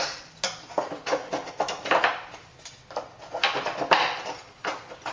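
Thin plywood separator strips, about 3/16 inch thick, clattering and knocking against each other and the wooden drawer as they are slid into slots to form an interlocking egg-crate grid: an irregular run of sharp wooden taps and clicks.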